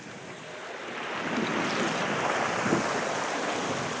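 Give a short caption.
Water rushing and splashing along the hull of a boat under way in choppy sea, with wind buffeting the microphone.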